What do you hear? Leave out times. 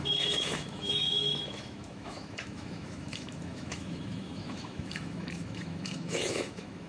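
Close-up mouth sounds of a person chewing and eating rice by hand, with many small wet clicks and smacks.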